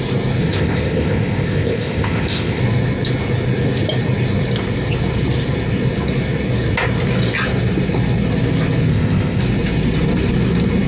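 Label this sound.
cutlery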